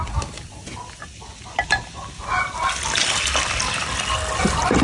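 Broth poured from a ceramic jug into a pan of fried onions and pearl barley, splashing steadily from about three seconds in. Two sharp knocks come a little before the pour.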